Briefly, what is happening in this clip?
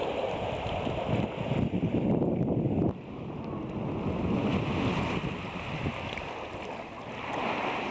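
Shallow lagoon water sloshing and splashing around a camera held at the surface, in a loud, uneven rush of water noise.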